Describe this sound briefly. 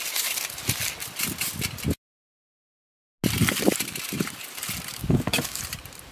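Aluminium foil crinkling and rustling as hands press it down over steel tumblers, with small knocks of handling; after a short silent gap the foil lid is pierced with a knife and a wooden stick is pushed through it.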